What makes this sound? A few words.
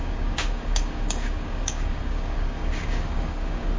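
computer mouse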